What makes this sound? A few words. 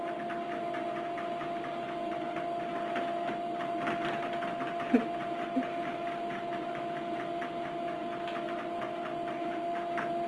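treadmill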